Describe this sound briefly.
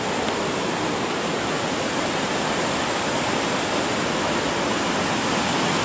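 Steady rushing of the Gooseberry River's rapids and falls, running high after rain.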